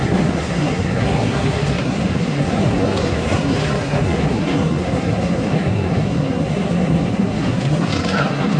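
Old cars' engines running at low speed as the cars roll past one after another: a steady low rumble with a few faint clicks.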